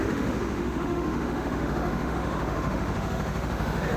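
Tractor diesel engine running steadily at close range, hitched to a potato planter during sowing; a constant low hum with no change in pace.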